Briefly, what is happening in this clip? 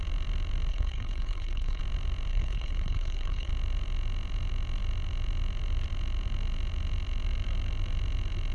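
Wind rumbling over the microphone of a small camera lying in grass.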